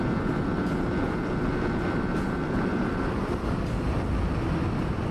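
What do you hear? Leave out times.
Sport motorcycle running at steady high revs at about 120 km/h, under a heavy rush of wind on the microphone.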